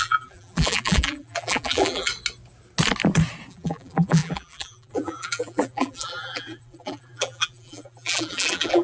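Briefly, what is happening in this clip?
Hard plastic clicking and clattering as a toy garbage truck and small toy wheelie bins are handled and knocked together. It comes in short spells with quiet pauses between them.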